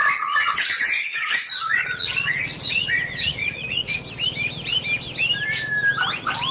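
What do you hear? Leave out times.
Sparrows chirping, many short calls overlapping in a dense, continuous chatter.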